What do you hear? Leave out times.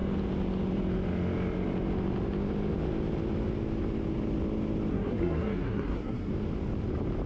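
Motorcycle engine running while riding along, its pitch slowly rising and falling with the throttle, over a steady low rumble of wind and road noise.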